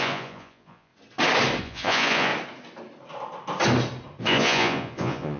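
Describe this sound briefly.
Ceiling demolition: a string of heavy bangs and crashes as wooden ceiling boards and battens are knocked down, with the clatter of falling pieces.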